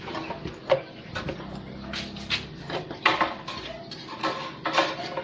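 Irregular clicks, knocks and light clatter of things being handled, with a sharper knock about half a second in.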